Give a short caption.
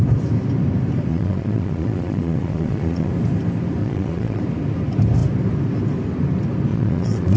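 Steady road and engine noise inside a moving car's cabin at highway speed, a continuous low rumble.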